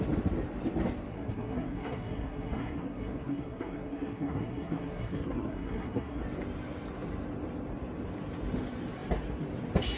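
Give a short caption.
ICF passenger coaches of an Indian express train running along the track.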